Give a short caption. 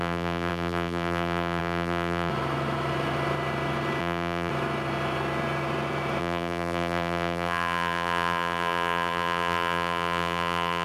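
International Harvester 1086 tractor's turbocharged six-cylinder diesel engine running steadily at low speed as the tractor is driven.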